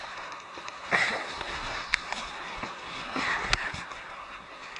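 Seawater splashing and sloshing, with louder splashes about a second in and again past three seconds, and a couple of sharp clicks.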